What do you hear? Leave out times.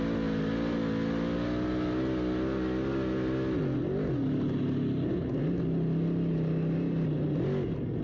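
Dirt modified race car V8 engine at racing speed.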